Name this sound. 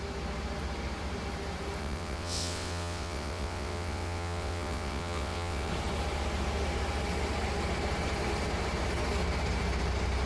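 locomotive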